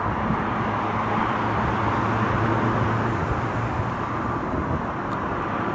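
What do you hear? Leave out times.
Jet engines of an Airbus A320neo airliner climbing out after takeoff: a steady, even roar.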